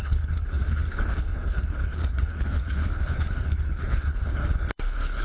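Light aircraft's cabin noise with the engine throttled back to idle for a practice dead-stick landing, and a steady low rumble as the plane rolls out on the runway. The sound drops out for an instant about four and a half seconds in.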